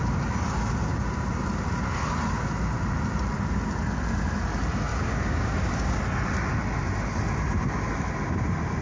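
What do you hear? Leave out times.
Road noise inside a moving car's cabin: a steady rumble of tyres and engine.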